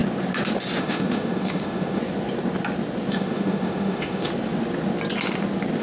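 Blue crab being picked apart by hand and eaten at close range: small sharp cracks and clicks of shell, with a dense cluster about half a second to a second in and scattered ticks after.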